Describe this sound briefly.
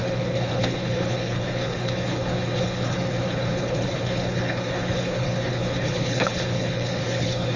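Steady low hum with a faint hiss as food fries in a pan on the stove, broken by a spatula knocking sharply against the pan.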